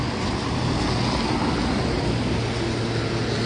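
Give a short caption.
City street traffic on a wet road: a steady hiss of passing cars.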